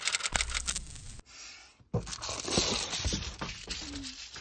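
Crinkling and rustling of a foil bubble-insulation window cover being handled and taken down, with irregular clicks and scrapes. There is a short lull about one and a half seconds in.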